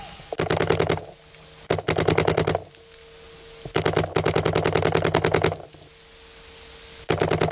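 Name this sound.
paintball gun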